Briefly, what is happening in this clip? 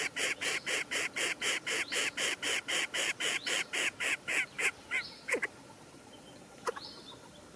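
Coucal chick begging.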